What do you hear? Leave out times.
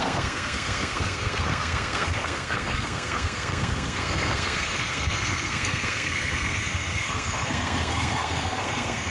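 Wind blowing over the microphone of a moving two-wheeler, mixed with its engine running and tyres on a wet road.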